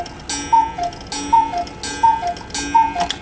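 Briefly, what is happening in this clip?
Anton Schneider Black Forest cuckoo clock with a Regula 8-day movement striking twelve: a couple of clicks as the strike mechanism releases.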